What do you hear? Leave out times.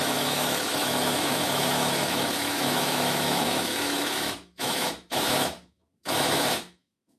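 Cordless drill driving lag bolts through a steel barn-door rail into the wall studs.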